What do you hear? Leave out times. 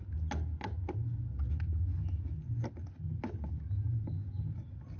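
Scattered clicks, scrapes and knocks of the plastic air filter cover being unfastened and worked off a Honda Dream 110's airbox, over a steady low rumble.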